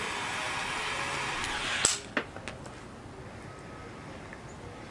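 Butane torch lighter hissing while a cigar is lit, cut off by a sharp click about two seconds in, followed by a few lighter clicks.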